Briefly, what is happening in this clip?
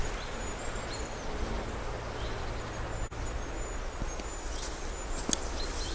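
Forest ambience: small birds chirping faintly now and then over a steady low rumble, with a few light clicks.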